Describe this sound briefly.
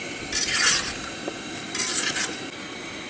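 Camp cooking.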